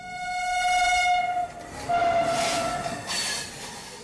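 Indian Railways train horn giving two long blasts, the second starting about two seconds in, with the rushing noise of a moving train under the second half.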